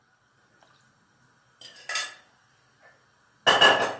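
A metal wire skimmer knocking against kitchenware: a light clink about two seconds in and a louder, ringing clank near the end.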